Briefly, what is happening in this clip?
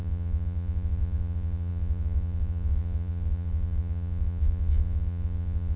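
Steady low electrical hum on the recording.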